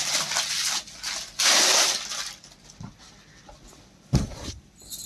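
Cloth rustling and swishing as a folded suit fabric is unfolded, lifted and shaken out, in two spells over the first two and a half seconds. A single soft thump comes about four seconds in.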